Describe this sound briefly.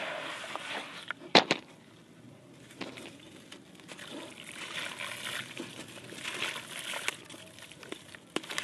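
Wet sandy concrete chunks crumbled and squeezed by hand over a basin of water, grit and crumbs falling and splattering into the water in an uneven, crackling stream.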